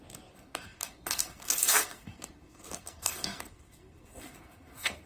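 Wrapper of an Adrenalyn XL trading card pack crinkling and tearing open, loudest about one and a half seconds in, followed by lighter rustling and a few sharp clicks as the cards are handled.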